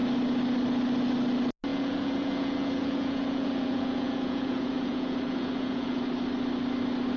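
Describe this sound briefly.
Circular vibrating screen running unloaded on a test run, its V-belt-driven electric motor and vibrator giving a loud, steady machine hum with a strong drone.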